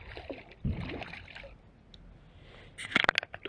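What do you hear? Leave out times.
Hooked chub splashing at the water's surface as it is brought in to the bank.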